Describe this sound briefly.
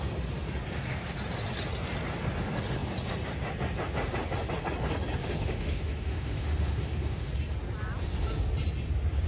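Freight train cars rolling past at close range.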